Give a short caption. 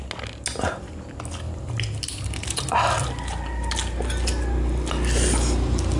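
Balut eggs being peeled and eaten up close: small crackles of shell broken by fingers and a spoon, and chewing.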